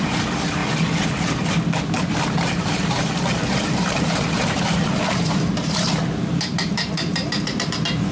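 Wire whisk beating a runny egg mixture in a stainless steel bowl, a fast scraping, rattling churn of wires against metal and liquid. Near the end comes a quick run of about a dozen sharp metallic clacks, some seven a second, as the whisk strikes the bowl.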